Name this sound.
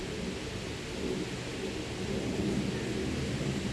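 wind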